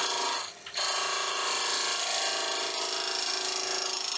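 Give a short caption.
Spindle gouge cutting a spinning pine spindle on a wood lathe, riding the bevel on the rough wood: a loud, continuous shaving noise in passes.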